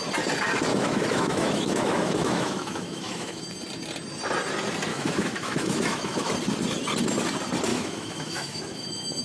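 Clattering knocks in uneven clusters, busy for a couple of seconds, easing off for a moment around the middle, then busy again.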